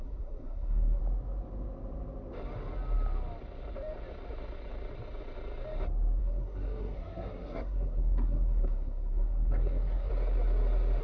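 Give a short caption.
A car driving slowly, heard from inside the cabin.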